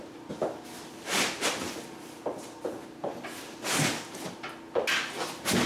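Large cardboard TV box being worked down over its lower carton tray: cardboard scraping and rubbing with scattered knocks, and a few louder thumps about four and five and a half seconds in.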